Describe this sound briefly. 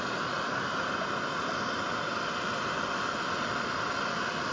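Backpacking canister gas stove.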